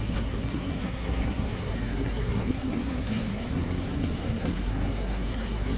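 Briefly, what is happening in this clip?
Scania DC9 five-cylinder diesel engine of a Scania K310UD double-deck bus running under way through its ZF automatic gearbox in drive.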